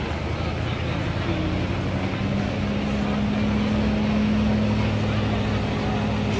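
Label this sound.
ice resurfacer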